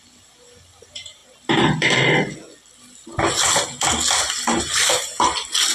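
A clatter of cookware about one and a half seconds in, then a silicone spatula stirring and scraping pieces of chicken around a kadai, several strokes a second.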